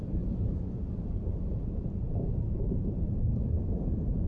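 A low, steady rumbling drone, with a slight swell about three and a half seconds in.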